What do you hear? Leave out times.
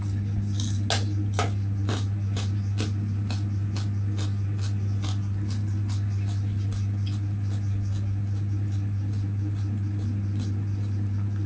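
Soft, scattered clicks of food being handled and chewed over a steady low hum.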